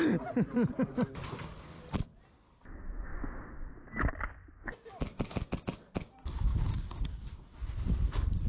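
Airsoft gas pistol shots: a quick string of sharp cracks, roughly eight a second, about halfway through, followed by a steady noisy clatter. A man's voice is heard at the start.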